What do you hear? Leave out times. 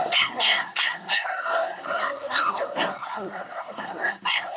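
A litter of puppies crying all at once as they wait to be fed: a dense crowd of short, high, arching whines and yelps overlapping without a break, a few louder ones standing out.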